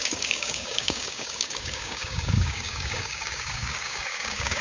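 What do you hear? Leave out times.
Spring water running and trickling through a stone channel and basin in a steady hiss.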